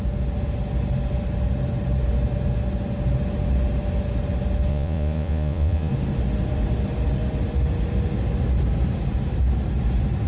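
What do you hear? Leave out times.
Embraer E170's General Electric CF34-8E turbofans heard from inside the cabin.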